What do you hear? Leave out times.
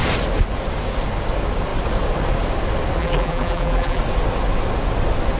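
Steady loud hiss with a low rumble, an even noise without clear voices or tones.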